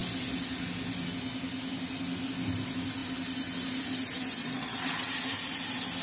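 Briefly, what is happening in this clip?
Makino A77 horizontal machining center running, with a steady machine hum and a high hiss that swells in several surges.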